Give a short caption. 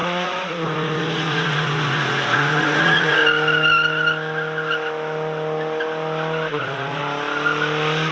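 A vehicle engine revved hard.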